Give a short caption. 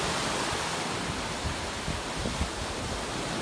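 Waves breaking on the shore.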